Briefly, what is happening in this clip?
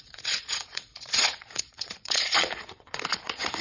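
Foil-lined wrapper of a Flesh and Blood Dynasty trading-card booster pack being crinkled and torn open by hand.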